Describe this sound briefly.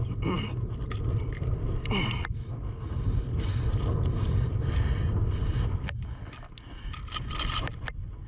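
Hands scraping and working a hooked plastic lure loose from a snapper's mouth, with a few sharp clicks of the lure and hook, over a steady low rumble of wind on the microphone.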